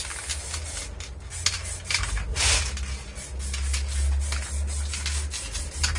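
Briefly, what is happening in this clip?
Aerosol spray-paint can hissing in many short bursts, over a low rumble.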